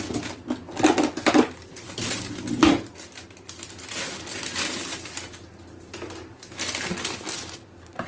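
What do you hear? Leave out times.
The plastic inner bag of a boxed cake mix and its cardboard box being handled and pulled open: continuous crinkling and rustling of plastic with scattered sharp clicks and taps.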